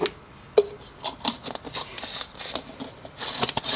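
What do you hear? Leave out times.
Leather pieces and a small hand tool being handled on a cutting mat.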